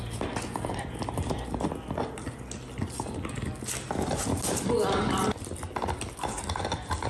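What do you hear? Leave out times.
Dogs moving about and playing, with a busy patter of clicks and knocks and a dog's vocal sounds now and then.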